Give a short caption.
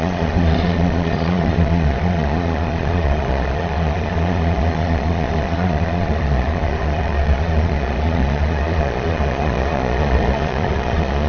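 Passenger train hauled by a TCDD DE 24000 diesel-electric locomotive running at a steady speed, heard from a carriage window.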